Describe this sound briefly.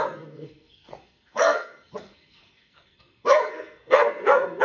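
Tan Chinese native dogs (tugou) barking in quick repeated runs, a short pause with a single bark between two runs; the dogs are wary of strangers and bark out of fear.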